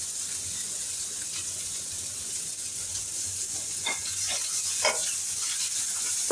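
Chopped onion and garlic sizzling in a little hot oil in a frying pan, with a wooden spatula stirring and scraping through it in a few short strokes from about three and a half seconds in.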